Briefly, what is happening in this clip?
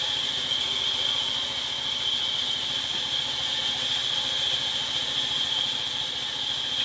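Large sawmill band saw running and cutting rain tree planks, a steady loud machine drone with a constant high whine.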